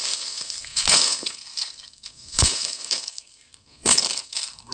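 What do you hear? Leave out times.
A small hand sickle chopping into the fibrous leaf sheaths of a coconut palm heart.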